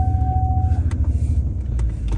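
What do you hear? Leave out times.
Low, steady engine rumble heard from inside a vehicle's cab.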